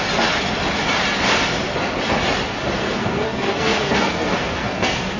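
Pakistan Railways passenger coaches rolling past at a station platform as the train pulls out, their wheels clacking over the rail joints in a steady rumble.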